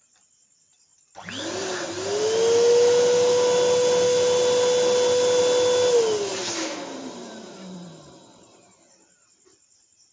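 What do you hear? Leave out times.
Small electric balloon pump inflating a balloon.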